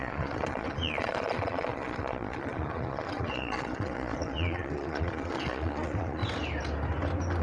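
An e-bike rattling and humming as it rolls over paving, with a loud burst of clattering about half a second in, while a bird repeats short descending whistled calls about once a second.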